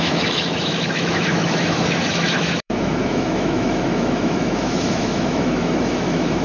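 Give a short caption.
Large lathe turning a long steel bar while a trepanning tool cuts a 10-inch bore, a steady machine-and-cutting noise mixed with coolant water pouring out of the bore.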